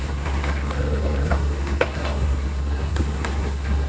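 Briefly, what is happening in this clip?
Hitachi crawler excavator's diesel engine running steadily, with scattered sharp clicks and knocks over it.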